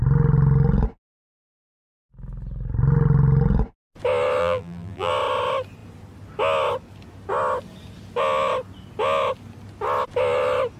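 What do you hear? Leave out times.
A run of different animal calls cut together. First come two deep roars.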